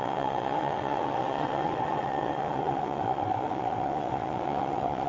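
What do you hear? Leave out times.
Kawasaki C151 metro train running at speed, heard inside the car: a steady rumble of wheels on rail with a strong mid-pitched whine from the Mitsubishi GTO chopper traction drive.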